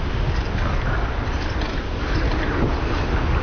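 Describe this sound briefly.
Mountain bike rolling over an asphalt pump track: steady tyre noise on the sealed surface mixed with wind buffeting the camera microphone.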